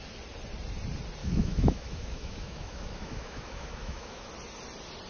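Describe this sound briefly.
Outdoor wind on the microphone: a steady hiss of open-air ambience.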